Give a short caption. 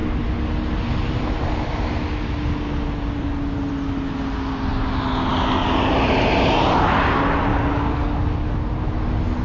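Car driving, heard from the recording car: a steady low road rumble with an even, slightly wavering engine hum.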